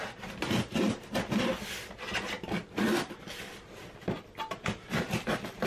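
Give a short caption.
Knife blade sawing and scraping through the packing tape and cardboard of a parcel in short, irregular strokes.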